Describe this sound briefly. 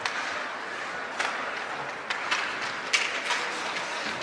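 Ice hockey play: scattered sharp clicks and knocks of sticks on the puck and skates on the ice.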